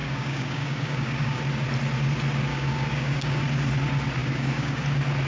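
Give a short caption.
A steady low mechanical hum that grows slowly louder.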